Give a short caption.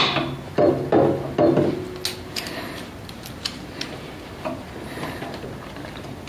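Irregular metallic clicks and clatter of a bolt and plastic knob being fitted to a portable generator's steel handle bracket, with two longer bursts of rattling and scraping.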